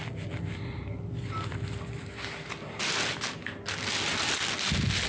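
Plastic bags crinkling and rustling as shoes wrapped in clear plastic are handled and rummaged through, starting about three seconds in after a quiet stretch, with a dull bump near the end.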